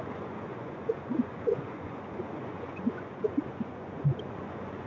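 Steady rush of a large river's flowing water, with scattered faint short sounds over it.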